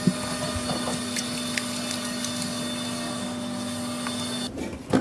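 Reeds and wooden armature being handled, with a few sharp cracks and knocks over a steady background hiss and hum. The background cuts off about four and a half seconds in.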